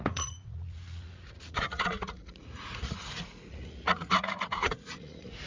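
Rubbing and scraping from gloved hands handling things right at the microphone, in several short spells with a few clicks, as the camera view is being shifted.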